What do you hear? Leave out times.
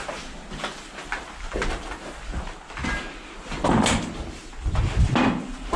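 Scattered knocks and thuds.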